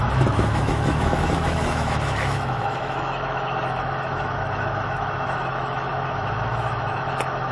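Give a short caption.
Toyota FJ Cruiser's V6 engine running at low revs as the truck crawls up over rocks.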